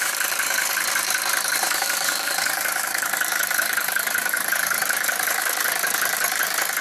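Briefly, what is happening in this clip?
1976 Mercedes-Benz 300D's five-cylinder diesel engine idling steadily with its diesel clatter, still warming up after a cold start.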